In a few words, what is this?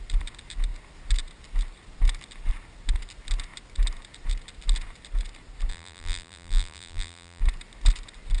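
footsteps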